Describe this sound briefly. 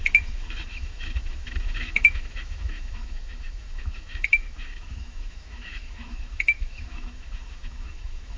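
Small treefrogs calling.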